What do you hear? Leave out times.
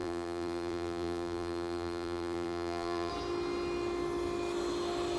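Table-mounted router running at full speed, a steady high whine, while a 1/8-inch roundover bit cuts the edge of a cocobolo board fed along the fence.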